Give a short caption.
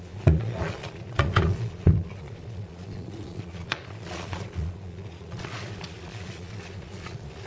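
Black nylon bag rustling and a few sharp knocks.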